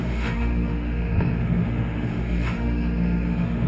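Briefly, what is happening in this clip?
Dishwasher wash cycle heard from inside the tub: the circulation pump runs with a steady hum while water sprays over the racks.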